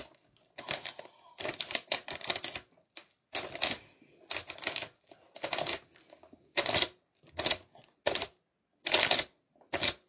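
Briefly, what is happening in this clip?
Takis rolled tortilla chips being chewed with loud, crackling crunches close to the microphone.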